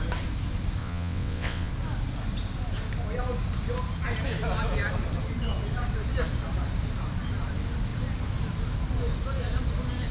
Perfection park, Taipei - Playing badminton
Playing badminton, Sony PCM D50 + Soundman OKM II
信義區, 台北市 (Taipei City), 中華民國, 23 June 2012